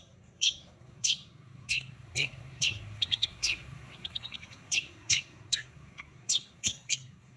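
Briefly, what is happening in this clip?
Caged kacial kombo (cucak kombo) songbird singing a long run of sharp, high, clipped notes, broken by several fast rattling trills.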